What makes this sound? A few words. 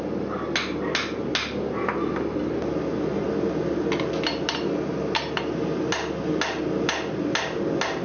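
hammer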